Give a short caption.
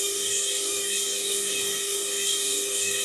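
Candy front-loading washing machine on a high-speed spin, its motor and drum giving a steady high whine with a gentle regular wobble in pitch.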